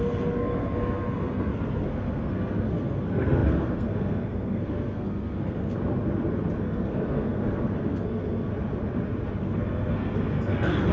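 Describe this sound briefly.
S-Bahn electric commuter train running on the rails, heard from on board: a steady rumble.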